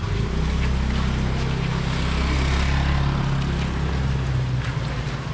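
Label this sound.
vehicle engine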